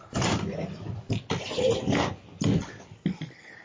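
Handling noise from a steel periscopic rifle mount: a series of sharp metal clicks and knocks as its latched, hinged cover is opened and the rifle is lifted out of the cradle. The loudest knock comes about two and a half seconds in.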